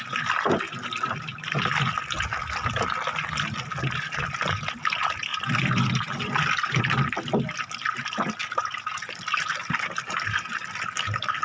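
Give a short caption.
Water splashing and running, with a steady high whine throughout and scattered small knocks and clicks.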